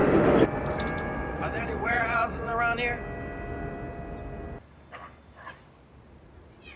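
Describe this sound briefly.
Elevated rapid-transit train running along a viaduct.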